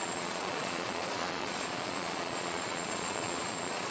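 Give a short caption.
Steady machinery noise of a running poultry processing line, its motors and conveyors going without a break, with a thin high whine that wavers slightly in pitch.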